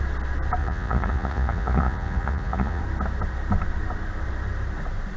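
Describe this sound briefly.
Small aluminum fishing boat under way on a lake.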